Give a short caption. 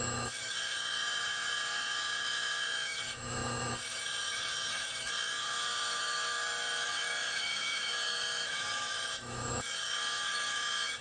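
Labradorite slab being ground wet against the edge of a motor-driven lapidary wheel, a steady rasping grind over the wheel's running hum, trimming the stone down to its marked outline.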